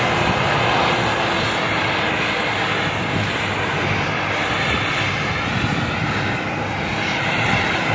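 Mitsubishi L200 pickup's engine running steadily under load as the truck pushes through deep, icy snow: a continuous drone mixed with the churn of the tyres.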